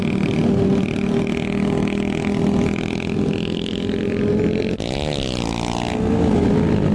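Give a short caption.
Several motorcycle engines running and revving at speed, the pitch rising and falling with the throttle, over wind rushing past a helmet-mounted microphone. The sound changes abruptly a few times where the footage is cut.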